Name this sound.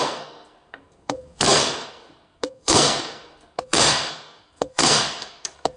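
gunshot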